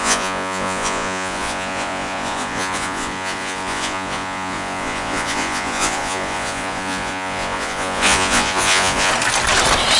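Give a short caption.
A Jeep driving slowly over a gravel trail, heard from inside the cab: steady engine and tyre noise with loose rattles and scattered sharp knocks from the rough ground.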